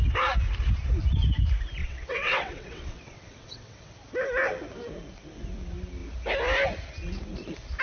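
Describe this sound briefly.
Dog caught in a python's coils whimpering and yelping in distress.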